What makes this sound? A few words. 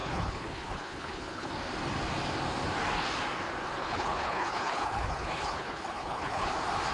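turboprop aircraft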